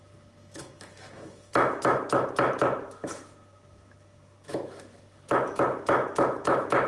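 Chef's knife chopping garlic cloves on a wooden cutting board. Two quick runs of sharp knife strikes, about five a second: the first starts about one and a half seconds in, and the second comes near the end.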